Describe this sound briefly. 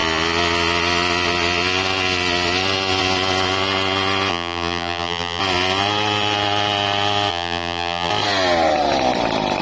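Stihl two-stroke chainsaw running.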